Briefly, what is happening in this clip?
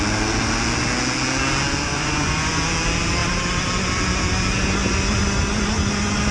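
Cadet racing kart's engine heard from onboard at racing speed.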